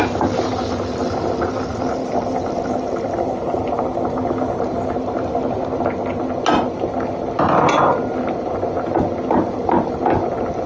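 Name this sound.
spatula stirring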